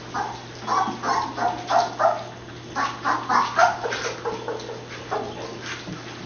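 Three-week-old Labrador retriever puppies lapping and smacking at gruel on plates, with two runs of short, high puppy yips, from about half a second in and about three seconds in.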